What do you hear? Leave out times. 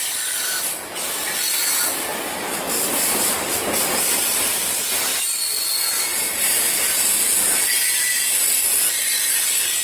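Freight train cars, mostly tank cars, rolling past: a continuous rumble and clatter of steel wheels on rail.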